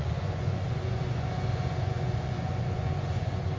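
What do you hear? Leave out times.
Liebherr R 964 crawler excavator's diesel engine running steadily under load, with a steady hydraulic whine as it digs and swings.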